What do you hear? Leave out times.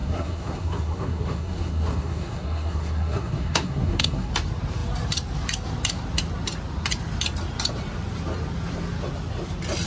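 A metal spoon scraping and tapping against a large steel plate as a mound of chaat mixture is pressed and shaped.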